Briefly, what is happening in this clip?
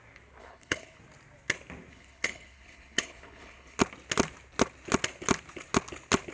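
Paintball markers firing: scattered single pops and short strings of shots.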